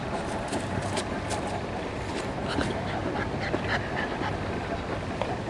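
Moscow Watchdog puppy sniffing and rustling about in dry leaf litter: faint, with many small crackles.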